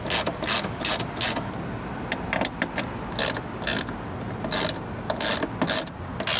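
Hand socket ratchet clicking in short runs of strokes with brief pauses, as the bolts holding a car's window motor are backed out.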